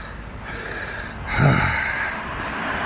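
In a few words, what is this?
breathing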